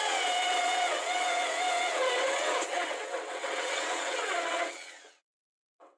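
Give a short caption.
Corded hand drill boring a wide, flat-bottomed bearing recess into a clamped wooden block; the motor's whine wavers in pitch as the bit bites and chips are thrown out.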